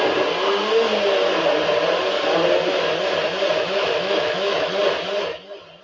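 Electric blender running loud, blending a thick curry paste of chillies, garlic, spices, tomato puree and coriander with a little water. Its motor pitch wavers under the load, and it cuts off about five and a half seconds in.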